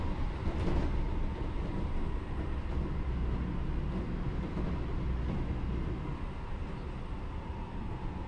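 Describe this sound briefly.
Seibu 9000 series electric train running at speed, heard from inside the car: steady rumble of wheels on rail with a faint whine from the traction motors.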